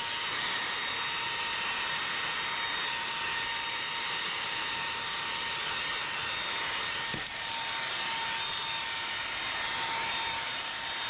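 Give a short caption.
Ecolumix cordless stick vacuum (19 kPa) running steadily with a high motor whine over rushing air, with a few light knocks from the brush head against surfaces.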